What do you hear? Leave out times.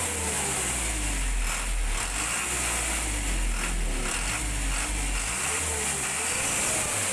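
Isuzu Elf truck's diesel engine running, heard from under the truck beside the newly fitted flexible exhaust section, with its revs rising and falling a few times. The flexible pipe replaces a broken one that had made the exhaust sound rough and the engine pull weakly.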